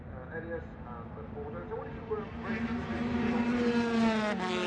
British Motorcycle Grand Prix 2002 ... 250 qualifying ... one point stereo mic to minidisk ... commentary ... time optional ...
Derby, UK, 13 July 2002, 15:00